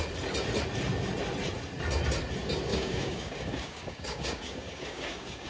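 Empty log-carrying freight wagons rolling past, their wheels clicking in a rhythm over the rail joints. The sound fades as the end of the train goes by.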